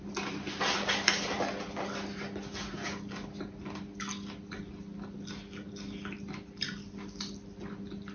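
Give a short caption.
Crunching and chewing of crispy deep-fried sun-dried sea snakehead fish.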